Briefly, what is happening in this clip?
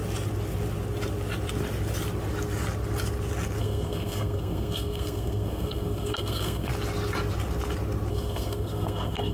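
A Pomeranian mother dog licking and nuzzling her newborn puppies in shredded-paper bedding: soft wet licking and small rustles over a low steady hum, with a few sharp clicks.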